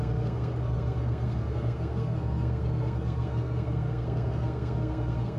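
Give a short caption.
Steady low mechanical hum of a running motor.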